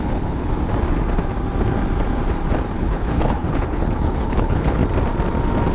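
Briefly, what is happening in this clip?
Kart engine running hard, heard onboard over heavy wind rush on the microphone, with a thin steady whine.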